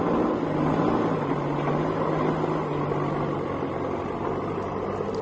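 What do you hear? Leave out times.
JCB 3DX backhoe loader's diesel engine running under working load, its speed stepping up and down as the front loader bucket is worked and the machine moves.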